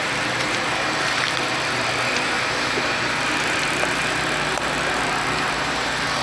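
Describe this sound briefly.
Steady outdoor background noise with a faint low hum, broken by a few sharp clicks.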